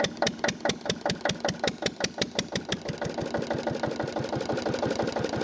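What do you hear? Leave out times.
Old single-cylinder diesel stationary engine with a large flywheel, hand-crank started: it fires in separate sharp beats that come quicker and quicker.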